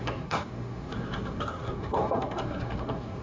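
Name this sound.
metal fittings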